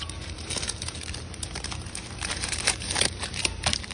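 Steady low hum of supermarket background, with a few brief crinkles and clicks as a plastic snack package is handled.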